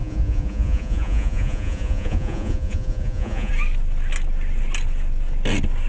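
Car interior noise recorded by a dashcam: a steady low engine and road rumble that gets a little louder about three and a half seconds in. A few short sharp clicks or knocks come near the end.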